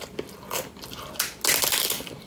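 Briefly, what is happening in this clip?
Crunching of a hard corn taco shell being bitten and chewed, close to the microphone.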